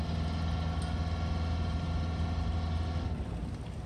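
Fishing boat's engine idling with a steady low hum. A higher-pitched steady whine sits over it and cuts off about three seconds in.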